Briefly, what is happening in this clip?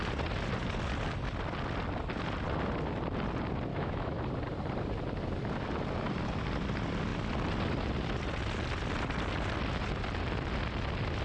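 Heavy wind buffeting on the microphone of a motorcycle being ridden at about 60–70 km/h, a dense, steady rumble with engine and road noise underneath.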